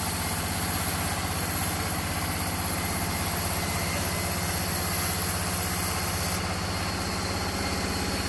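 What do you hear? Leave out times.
A large belt-driven sawmill band saw runs steadily while a long mahogany slab is fed along its table.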